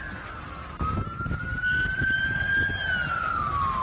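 A siren wailing in a slow rise and fall. It gets louder about a second in as a new rise begins, then falls in pitch near the end.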